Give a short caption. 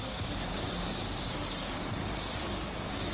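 AgustaWestland AW139 helicopter running on the ground with its five-bladed main rotor turning: the steady sound of its twin Pratt & Whitney PT6C-67C turboshafts and rotor, with a thin high turbine whine over it.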